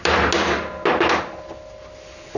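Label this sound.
scabbard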